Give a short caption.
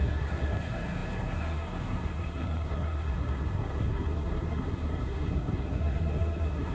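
Helicopter cabin noise: a steady low rotor drone with a constant high turbine whine.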